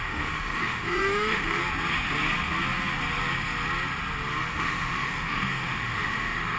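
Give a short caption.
Snowmobile engine under throttle as the sled climbs a snowy slope.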